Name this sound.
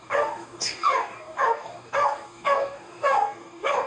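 dog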